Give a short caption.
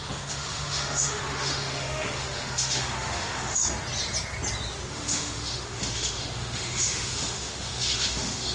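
A flock of small birds calling from the trees: many short, high chirps overlapping steadily, over a low steady hum.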